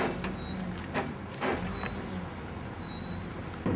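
A vehicle's engine idling with a low steady hum, with three short knocks or clanks.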